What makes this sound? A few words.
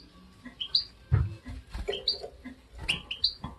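finch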